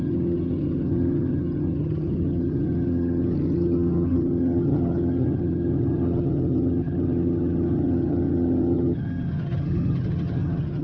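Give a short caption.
Motorcycle engine running under way, its pitch rising and falling repeatedly as the throttle is opened and closed through gear changes.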